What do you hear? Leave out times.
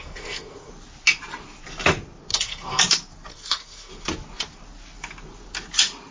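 Irregular metallic clinks and clicks of an 18 mm spanner working the already-loosened front axle bolts of an electric scooter, as the spanner and bolts are handled and set down.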